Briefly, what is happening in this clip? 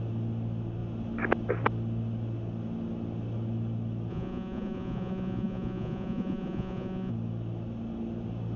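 Cessna 310Q's twin flat-six piston engines and propellers droning steadily, heard from inside the cockpit.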